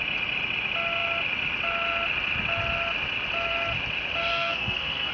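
Reversing alarm of a CAT 963B RC model track loader's sound module beeping five times, a little under one a second, as the loader backs away from the dump truck, over a steady high-pitched whine.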